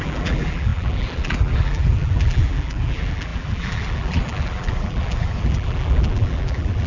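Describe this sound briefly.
Wind buffeting the microphone over a steady low rumble of wheels rolling along a concrete path, with scattered light clicks.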